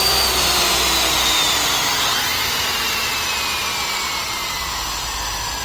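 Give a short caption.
530 W corded electric drill switched on.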